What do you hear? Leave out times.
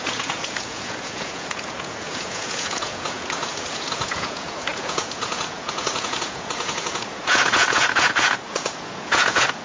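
Airsoft rifle firing on full auto.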